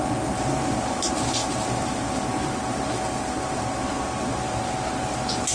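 Steady hum of a smokeless electric grill's fan under a constant hiss of seafood cooking on the grill plate, with a few light clicks about a second in and again near the end.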